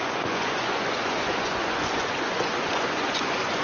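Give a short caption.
Shallow mountain creek running over rocks.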